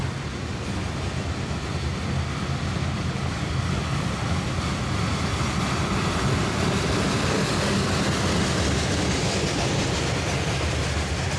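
Manifest freight train rolling past: a steady rumble of steel wheels on the rails, growing louder and hissier for a few seconds midway.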